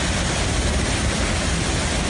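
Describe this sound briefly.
Floodwater discharging from the Three Gorges Dam's spillway outlets: a loud, steady rushing roar of falling and churning water.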